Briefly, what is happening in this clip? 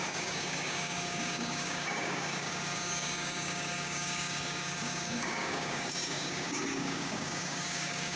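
Vacuum furnace door being shut and clamped by hand: irregular metal knocks and clanks, over a steady machine hum with a constant tone.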